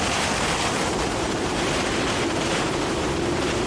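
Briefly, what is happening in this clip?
Steady, loud wind rush and buffeting on a camera's microphone carried through the air in wingsuit flight.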